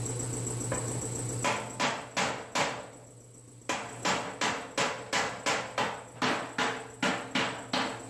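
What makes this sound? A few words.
hammer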